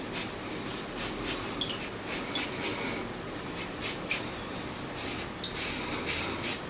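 Shavette straight razor (Personna Monsieur Charles with a Personna Mini Shaper blade) scraping stubble off a scalp lathered with shaving gel, in short scratchy strokes about two a second.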